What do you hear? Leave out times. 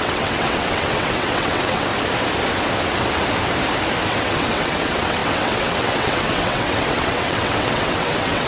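Waterfall: water pouring and splashing in a steady, unbroken rush.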